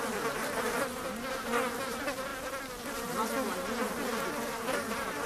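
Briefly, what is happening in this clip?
Steady buzzing of a swarm of flying insects, many wings humming together at a low pitch, swelling and fading slightly in loudness.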